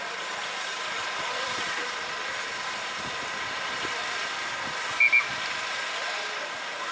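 Referee's whistle giving two short, sharp blasts in quick succession about five seconds in, over a steady outdoor background hum.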